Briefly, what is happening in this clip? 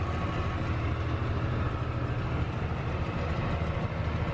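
1982 Mack R Series truck's diesel engine running steadily under load at cruising speed, heard from inside the cab as a constant low drone with road and wind noise.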